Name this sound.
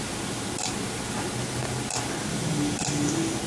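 computer mouse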